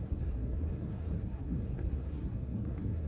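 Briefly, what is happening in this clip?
Airbus A320 airliner on its takeoff roll, heard from inside the cabin by the wing: the jet engines at takeoff thrust and the wheels on the runway make a loud, steady, deep rumble.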